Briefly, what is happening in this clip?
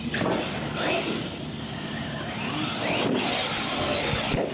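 Radio-controlled monster truck's electric motor and gears whining up and down in pitch as it accelerates, slows and runs over ramps, with tyre noise on concrete.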